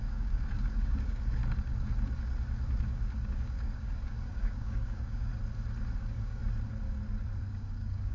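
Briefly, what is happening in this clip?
Cessna 182's piston engine running at low power as the plane rolls out and taxis after landing, heard from inside the cabin as a steady low drone.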